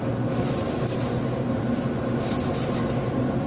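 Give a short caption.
Vertical turning lathe's table drive spinning up.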